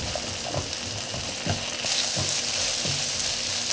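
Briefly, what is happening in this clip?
Diced vegetables, ham and canned tuna sizzling in oil in a nonstick pan while a spatula stirs and scrapes them, with many short scraping strokes over a steady sizzle.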